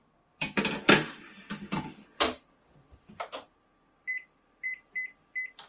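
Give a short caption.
Metal baking tray of gingerbread cookies clattering against an oven's racks as it is slid into a small countertop electric oven, and the door shut.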